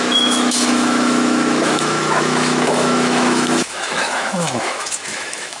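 Steady hum of a generator, a level drone made of several even tones, that cuts off suddenly a little under four seconds in. After that only quieter outdoor background remains.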